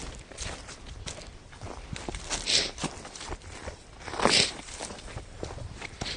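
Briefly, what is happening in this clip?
Footsteps crunching through dry grass and fallen leaves, uneven steps with a rustle of brush between them.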